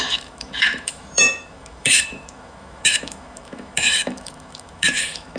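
Metal fork and knife clinking and scraping against a ceramic plate while cutting food, a short ringing tap or scrape about every half second to a second, about eight in all.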